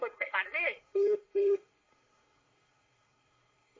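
Telephone line during a phone-in call: a brief stretch of talk, then two short identical beeps about half a second apart, the loudest sounds here. After them only a low steady hum remains.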